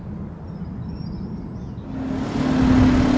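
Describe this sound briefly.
Street traffic: a motor vehicle passes.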